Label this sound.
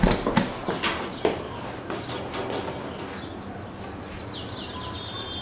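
cat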